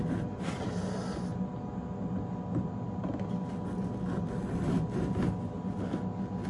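A knife blade scraping and slicing through the sealing tape strip along the edge of a cardboard box, in irregular rubbing strokes, over a steady low hum.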